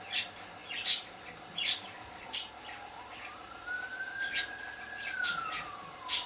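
A budgerigar makes short, sharp, high scratchy sounds roughly once a second while rubbing its head against a wooden perch. Behind them, a faint siren slowly rises in pitch from about two and a half seconds in and falls again near the end.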